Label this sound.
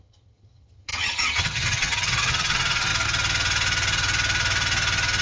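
diesel engine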